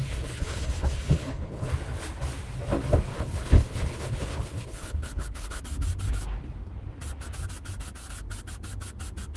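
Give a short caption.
Sandpaper rubbed by hand over the painted steel body of a Valor paraffin can, in repeated scuffing strokes.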